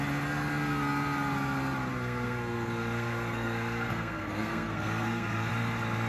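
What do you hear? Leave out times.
Ski-Doo snowmobile engine running at a steady speed under way on a trail.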